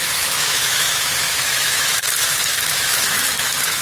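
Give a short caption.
Thin-sliced meat frying and sizzling in a pan while it is stirred with chopsticks. The sizzle gets louder in two steps.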